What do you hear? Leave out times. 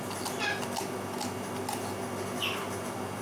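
Knife hollowing out a small kousa squash: faint scrapes and a few light clicks of the blade against the squash, over a steady low electrical hum.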